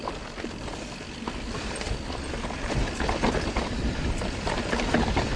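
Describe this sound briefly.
Mountain bike descending rough singletrack: tyres rolling over dirt and roots, with frequent rattles and knocks from the bike, over a steady low rumble.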